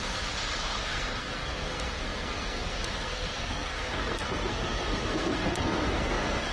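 Small petrol engine of an ActSafe powered rope ascender running steadily, with a few light metallic clicks from the rigging hardware.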